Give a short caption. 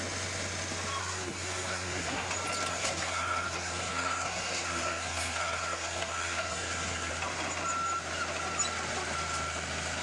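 Komatsu D37E-2 crawler dozer's six-cylinder 6D95L diesel running steadily as the machine drives, with clanking from its steel tracks.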